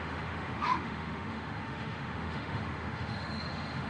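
Steady road and engine rumble heard from inside a slowly moving vehicle, with one short high-pitched yelp-like cry about a second in.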